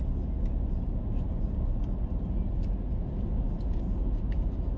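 Road and engine noise inside a moving car's cabin: a steady low rumble. There is a sharp click just after the start and scattered faint ticks after it.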